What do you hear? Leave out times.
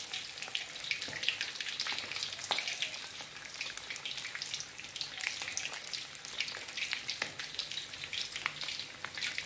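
Pork leg deep-frying in hot oil in a wok: steady sizzling with frequent small crackles and pops.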